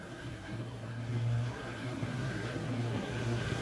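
A low, steady engine-like rumble that swells briefly about a second in and then settles back.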